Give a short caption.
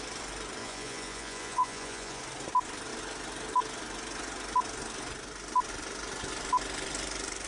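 Old film projector running with a steady clatter, over which a film-leader countdown beeps.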